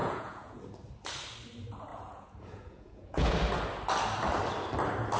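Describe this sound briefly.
Table tennis rally.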